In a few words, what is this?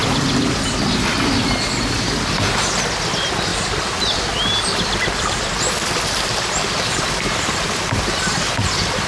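stream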